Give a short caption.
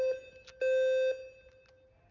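Fire alarm speakers of a Notifier voice evacuation system sounding the evacuation tone: three short pulses of a steady tone in a row.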